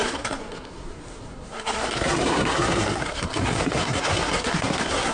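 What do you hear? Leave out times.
Empty plastic drink bottles crinkling and clattering as a bag of them is tipped into a recycling bin full of bottles.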